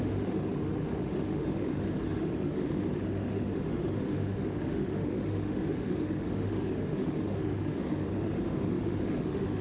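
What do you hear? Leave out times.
The four Wright R-1820 Cyclone nine-cylinder radial engines of a B-17G bomber droning steadily on final approach to landing, heard inside the cockpit with a strong low hum and even loudness throughout.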